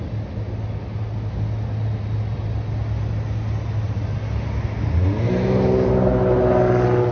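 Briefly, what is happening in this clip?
2006 Toyota Tacoma TRD Offroad's 4.0-litre V6 idling.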